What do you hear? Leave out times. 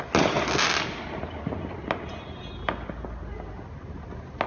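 Fireworks going off: scattered sharp bangs at uneven intervals.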